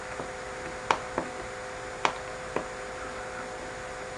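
Computer mouse clicking: two pairs of sharp clicks, about a second apart, over a faint steady hum.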